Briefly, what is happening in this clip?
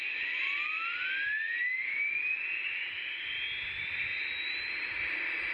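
UH-1 Huey turbine sound played by an RC sound module through a bare loudspeaker.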